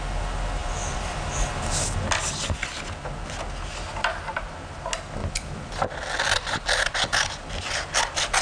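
Pencil scratching on brown construction paper as shapes are drawn. From about five and a half seconds in, scissors snip through the paper in quick, repeated cuts.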